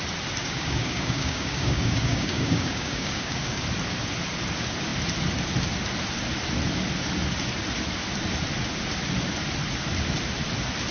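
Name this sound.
thunderstorm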